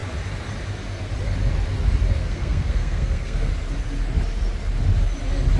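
Low, uneven rumble of a vehicle driving slowly, with its energy deep in the bass.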